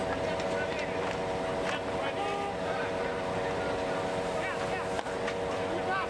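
A motor running steadily: a hum of several held tones over a broad rushing noise, with scattered faint voices. A short click about five seconds in.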